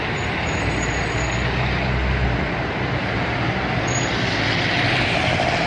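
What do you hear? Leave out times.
Street traffic noise: cars, a van and mopeds driving past with engines running.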